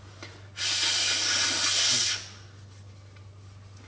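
One hissing blast of air, about a second and a half long and starting about a second in, blown into a smartphone to clear out water left in it after being frozen in ice.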